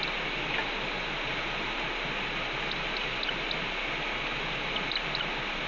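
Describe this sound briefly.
Steady hiss from an outdoor nest-camera microphone, with a few faint, short, high ticks in small clusters.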